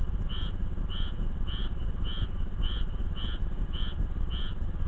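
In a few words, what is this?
frog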